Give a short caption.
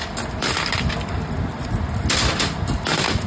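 Irregular clicking and clattering of small hard objects, some strikes louder than others, over a steady low rumble.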